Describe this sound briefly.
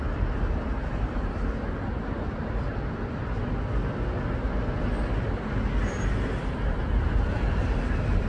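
Road traffic on a city street: cars and vans driving past in a steady stream.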